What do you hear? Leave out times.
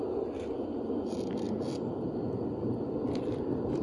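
Longboard's Orangatang Caguama 85 mm urethane wheels rolling over asphalt, a steady rolling rumble as the board cruises along the street.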